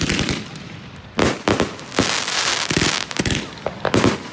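Consumer fireworks, cakes sending up shots that burst overhead. A quick string of sharp bangs opens, then loud reports come about every half second, with a dense run of overlapping bursts around the middle.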